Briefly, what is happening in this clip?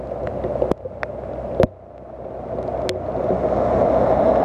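Rain falling steadily, with drops ticking sharply close by. A car passes on the wet street.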